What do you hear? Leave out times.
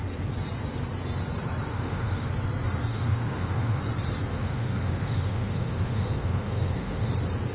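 A dense, steady chorus of insects: a high, shrill buzzing that keeps on without a break.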